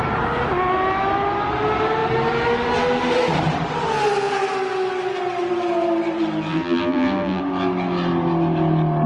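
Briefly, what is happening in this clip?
Porsche 991.2 GT3 RS's naturally aspirated flat-six through a straight-piped exhaust, revving up hard in several pulls with quick upshifts.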